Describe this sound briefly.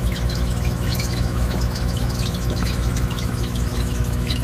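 Aquarium water bubbling and trickling, a steady patter of small drips and pops over a low, steady hum.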